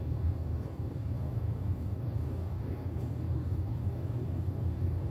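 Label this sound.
rumble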